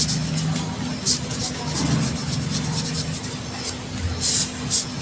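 A pen writing words on paper by hand: a string of short, faint, high scratching strokes, the strongest about four and a half seconds in.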